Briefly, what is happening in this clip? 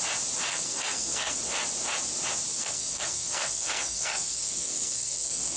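Airbrush spraying chrome paint, a steady high hiss of air.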